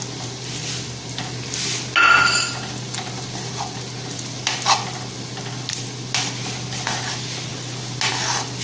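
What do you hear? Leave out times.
A steel spatula stirring and scraping thickening milk and cream in a metal kadhai.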